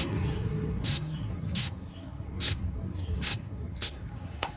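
An aerosol can of brake cleaner sprayed in about seven short hissing bursts, a little under a second apart, into the differential's axle-seal bore to clean it before a new seal goes in.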